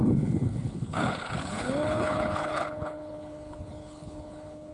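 Electric motor and 15x6 propeller of a radio-controlled Carbon Z Cessna 150. It is loud with a rush of noise as the plane passes close at the start. About two seconds in, the pitch rises and then holds as a steady drone while the plane climbs steeply under power.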